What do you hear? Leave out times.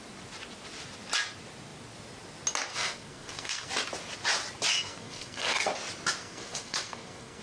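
Hand ratchet on a long extension clicking in quick runs as bolts are loosened and backed out of an LS 5.3 engine block, with scattered metallic clinks of tools and loose bolts.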